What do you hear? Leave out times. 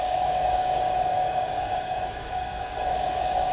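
Hair dryer running to heat the double-sided tape under a phone's back cover.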